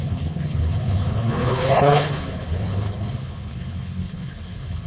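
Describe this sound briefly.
A motor vehicle passes close by over a low traffic hum.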